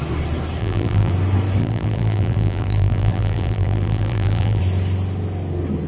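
Vehicle engine running at a steady low drone, heard from inside the cab while driving through a flooded road in heavy rain, with an even hiss of rain and water.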